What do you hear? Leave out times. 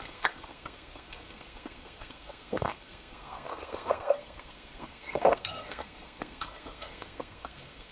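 Close-miked eating sounds: sipping thick perilla seed broth from a wooden spoon and chewing soft sujebi dough, with about five louder slurps spread through.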